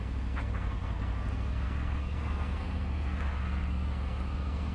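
Triumph Tiger 900's three-cylinder engine running at low revs in first gear while the bike rolls slowly: a steady low drone.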